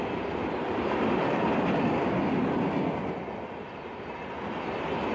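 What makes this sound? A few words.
passing train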